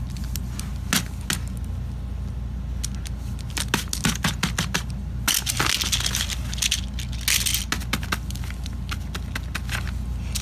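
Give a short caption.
Fidget toys, among them an infinity cube, being handled and set down on paper sheets: scattered clicks and taps in bunches, with some paper rustling.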